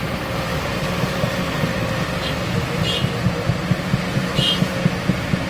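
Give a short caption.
Diesel engines of Kobelco crawler excavators running steadily while digging.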